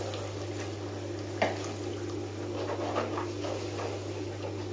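Red wine sipped from a wine glass with a short airy slurp, then a sharp clink about one and a half seconds in as the glass is set down, followed by small wet mouth sounds as the wine is worked over the palate. A steady low hum runs underneath.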